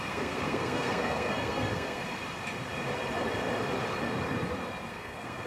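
Tail end of a freight train rolling past, its wagon wheels running over the rails with a steady rumble, a faint high ring and a few light clicks, as the last wagon clears.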